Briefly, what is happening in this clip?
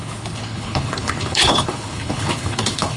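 Scattered light clicks, taps and scrapes of metal loading gear being handled while a muzzleloading rifle is loaded.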